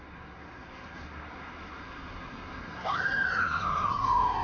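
Police car siren wailing. About three seconds in, one wail sweeps quickly up and then falls slowly in pitch, much louder than the growing rush of the approaching car beneath it.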